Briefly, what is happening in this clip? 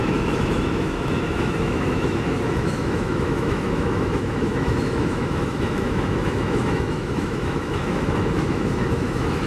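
New York City Subway 7 train pulling out of an elevated station, its cars rumbling and clattering over the elevated track.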